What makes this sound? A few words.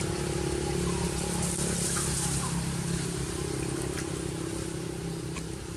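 vehicle engine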